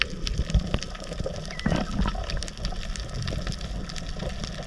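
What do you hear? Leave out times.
Underwater sound on a coral reef, heard through an underwater camera: a steady wash of water noise with many scattered sharp clicks and crackles.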